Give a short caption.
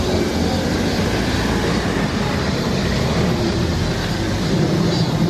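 Steady low rumble of road traffic passing on the street.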